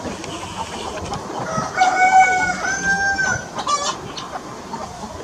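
Chickens clucking in a flock, with a rooster crowing once about two seconds in, one drawn-out call of about a second and a half.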